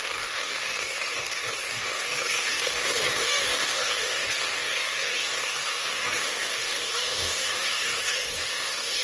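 Beef chunks frying in hot vegetable oil in a deep pot, with a steady, even sizzle. Near the end a spatula stirs the meat.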